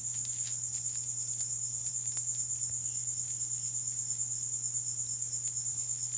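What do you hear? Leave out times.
A steady, high-pitched insect trill with a gently pulsing loudness, over a low steady hum. Faint crackles of bubble wrap being handled come through it.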